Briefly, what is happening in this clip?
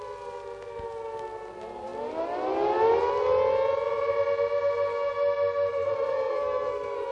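A civil-defence-style siren wailing in a two-tone chord.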